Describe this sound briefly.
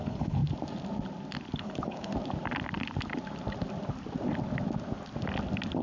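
Muffled underwater sound from a snorkeler's movements: water churning and sloshing, with frequent small clicks and crackles throughout.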